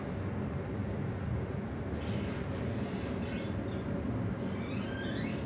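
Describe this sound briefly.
Steady running noise of machinery.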